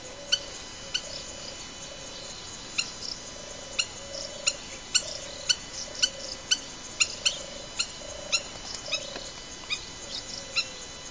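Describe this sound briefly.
Birds chirping over a steady hiss: many short, high chirps, with a lower call repeating on and off.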